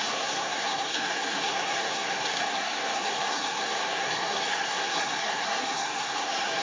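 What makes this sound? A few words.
metal lathe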